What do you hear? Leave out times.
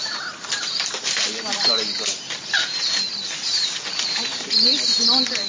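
Birds chirping steadily in the background, many short high calls repeating.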